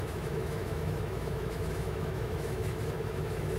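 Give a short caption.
Steady low background hum and rumble that does not change, with no distinct events.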